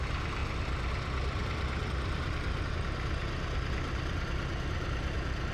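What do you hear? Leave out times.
A vintage tractor engine running steadily while it pulls a plough through the field.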